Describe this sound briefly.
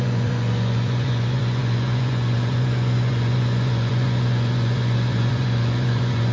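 Engine running at a constant speed: a steady, unchanging drone.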